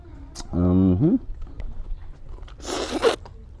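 A man's low hummed "mmm" while eating, about a second in, rising in pitch at its end, amid small clicks of chewing; about three seconds in, a short, loud rush of breath.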